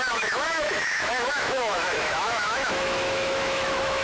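Loud, noisy two-way radio voice traffic, a voice too rough to make out words, with a steady whistle tone coming in about three seconds in.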